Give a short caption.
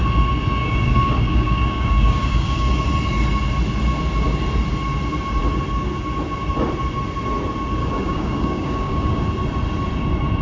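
Panoramique des Dômes electric rack-railway train standing at the platform, its onboard electrical equipment giving a steady high whine over a low rumble.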